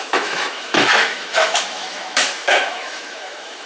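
Metal tablespoon knocking and scraping against a plastic tub of cornstarch and a plastic mixing bowl while cornstarch is spooned out: a quick run of sharp clicks and taps over the first three seconds.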